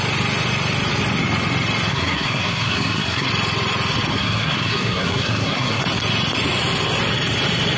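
Motor scooter running at a steady cruise while riding along, with a steady rush of road and wind noise.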